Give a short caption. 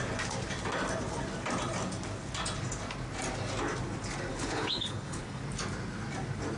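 Budgerigar cracking millet seeds off a spray of millet with its beak: small, irregular clicks and cracks.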